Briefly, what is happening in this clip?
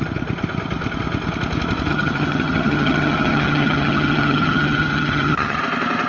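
Two-wheel walking tractors' single-cylinder diesel engines chugging in a rapid, even beat as they pull loaded trailers through mud, heard in several clips cut together, so the engine tone changes abruptly a few times.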